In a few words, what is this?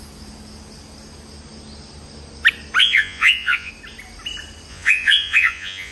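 bulbul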